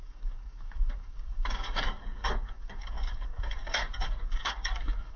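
Sack truck wheeling a washing machine onto a truck's metal tail-lift platform: rattling and clanking, with several sharp knocks from about one and a half seconds in, over a steady low rumble.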